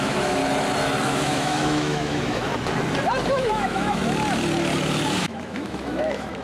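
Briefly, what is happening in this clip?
Voices in a street over a running motor vehicle engine.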